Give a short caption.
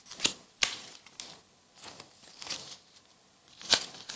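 Trading cards being handled by hand on a mat.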